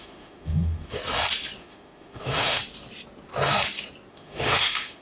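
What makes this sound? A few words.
kinetic sand cutting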